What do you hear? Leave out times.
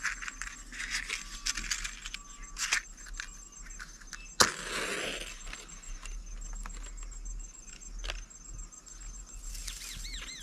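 Newspaper crumpled and rustled by hand.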